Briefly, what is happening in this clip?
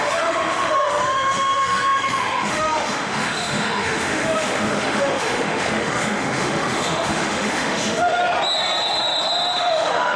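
Handball game in a large sports hall: the ball bouncing on the wooden court and players' voices shouting, all echoing.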